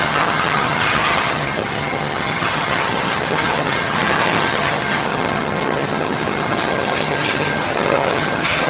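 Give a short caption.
Double-stack intermodal freight train's container well cars rolling past: a steady rumble and clatter of steel wheels over the rails.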